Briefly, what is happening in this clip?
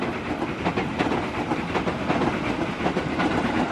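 JR 205 series electric commuter trains passing close by: a steady rumble with the wheels clacking over the rail joints.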